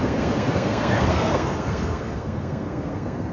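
Ocean surf breaking and washing through shallow water, a wave rushing in that grows loudest about a second in and then eases off.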